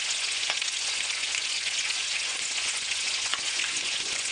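Whole snapper frying in hot oil: a steady sizzle with many small crackling pops.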